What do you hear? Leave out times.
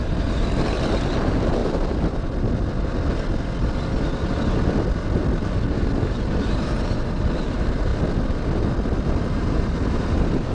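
Motorcycle ridden at speed on an open road: a loud, steady rush of wind buffeting the microphone over the running engine.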